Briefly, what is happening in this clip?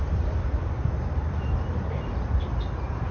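Outdoor ambience: a steady low rumble, typical of wind on the microphone, with a few faint bird chirps.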